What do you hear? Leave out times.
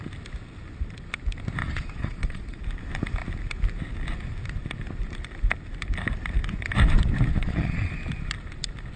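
Small sailboat heeling under sail: water rushing and slapping along the hull, with wind buffeting the microphone. The water swells louder a few times.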